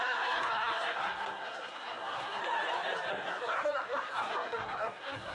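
A live audience laughing together, a dense wash of many people's laughter that eases off near the end.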